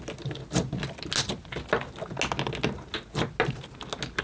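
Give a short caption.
Clear putty packed with small plastic donut charms being kneaded and pressed by hand: irregular sticky clicks and crackles.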